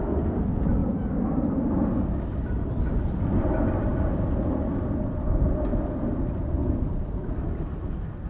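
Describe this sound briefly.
City road traffic passing alongside a moving bicycle, heard through a handlebar-mounted action camera's microphone with heavy low rumble from wind and riding.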